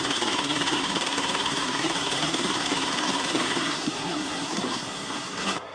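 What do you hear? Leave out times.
Vehicle engine running steadily at idle, with a pulsing, knocking character.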